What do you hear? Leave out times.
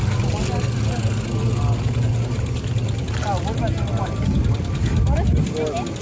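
Outdoor background of scattered distant voices over a steady low rumble.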